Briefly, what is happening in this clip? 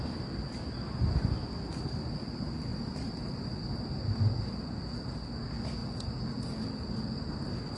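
Night insects chirring in one steady, high, unbroken tone over a low background rumble.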